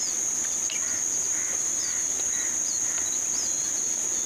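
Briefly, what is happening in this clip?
Insects droning steadily at a high pitch.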